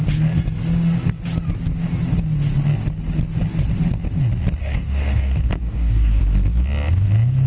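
Jet ski engine running at speed; its pitch drops as the throttle eases off about halfway through, then climbs back as it revs up again near the end. Sharp splashes of spray and water slapping the hull come and go throughout.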